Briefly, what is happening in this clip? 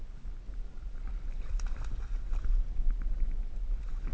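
A hooked bluefish thrashing and splashing at the surface beside a kayak, in short irregular splashes, with wind rumbling on the microphone.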